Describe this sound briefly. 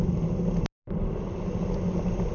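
Wind rushing over the microphone of a bike-mounted camera while cycling at about 30 km/h, with tyre hiss on wet tarmac, a steady low rumble.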